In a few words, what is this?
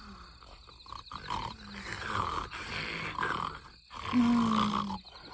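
snoring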